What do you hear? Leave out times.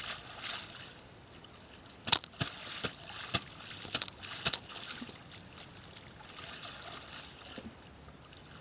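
Muddy puddle water sloshing and splashing as a person in a padded snowsuit rolls and crawls through it, coming in spells, with several sharp clicks scattered through.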